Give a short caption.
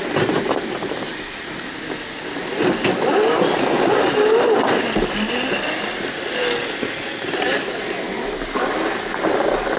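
Electric motors and geared drivetrains of 1/10-scale RC crawler trucks whining, the pitch rising and falling with the throttle as they crawl over rock, with a few sharp knocks as the trucks bump against the stone.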